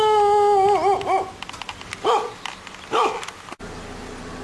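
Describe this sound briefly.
A dog barking at a house gate.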